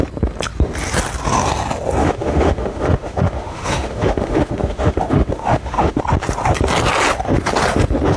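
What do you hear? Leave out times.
Close-miked crunching and chewing of powdery freezer frost, a dense run of crisp crackles from the mouth, with a spoon scraping and scooping frost from a steel bowl.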